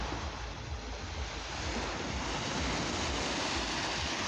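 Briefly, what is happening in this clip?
Small waves breaking gently and washing up the shore.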